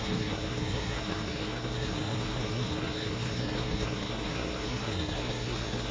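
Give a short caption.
Steady hum and hiss from a barn owl nest-box camera's audio feed, unchanging throughout.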